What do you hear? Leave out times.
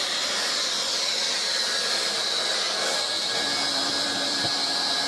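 Hot-air plastic welding gun blowing a steady high hiss while tacking the seams of a plastic filter box.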